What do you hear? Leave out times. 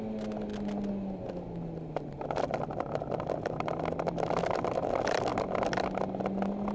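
Cabin sound of a 2011 Mitsubishi Lancer Evolution X GSR's turbocharged 2.0-litre four-cylinder running hard around a race track.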